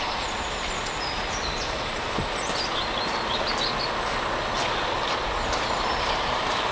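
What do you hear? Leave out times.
Heavy-haulage lorry's diesel engine running steadily.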